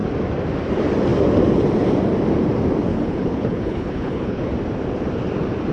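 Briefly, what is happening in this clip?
Ocean surf washing up the beach and over the coral reef rocks.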